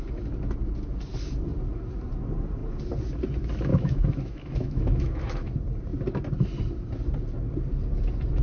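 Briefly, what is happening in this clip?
Car cabin noise while driving slowly over an unpaved dirt street: a low engine and tyre rumble with many short knocks and rattles from the body and suspension over the bumps.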